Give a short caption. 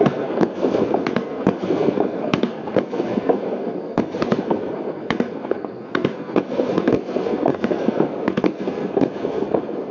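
Argento "Fiori" 36-shot firework battery firing.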